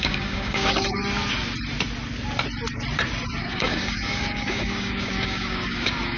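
A few sharp, irregular wooden knocks and taps, the loudest about three and a half seconds in, as a piece of wood is worked by hand in a wooden block on a timber bench. A steady low hum runs underneath.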